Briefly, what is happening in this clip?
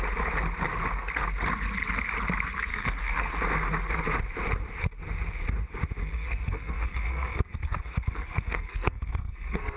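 Water splashing and sloshing against a surfboard as it is paddled, heard close from a camera on the board's nose.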